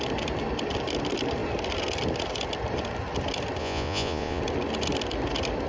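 Electric kick scooter rolling over pavement: steady rolling rumble with frequent small rattles and clicks, and one sharper click about three and a half seconds in.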